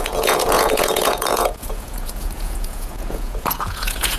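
Draw balls rattling and clicking against each other and a glass bowl as a hand stirs through them, for about the first second and a half. Then a quieter stretch and two sharp clicks as one ball is handled and opened.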